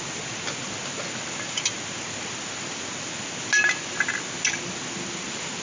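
Metal pot lid clinking against a camping cooking pot as it is taken off and set down: a few faint clicks, then sharp ringing clinks a little past the middle (the loudest), followed by two smaller clinks. A steady hiss runs underneath.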